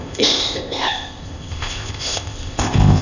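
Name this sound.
electrical hum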